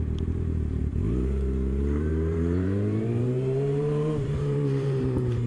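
Kawasaki ZX-6R 636's inline-four engine idling, then pulling away about a second in with its pitch rising steadily, and shifting up near the end so the pitch drops and carries on lower.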